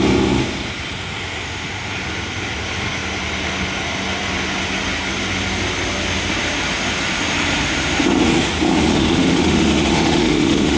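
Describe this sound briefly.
Heavy diesel truck engines in several clips cut together.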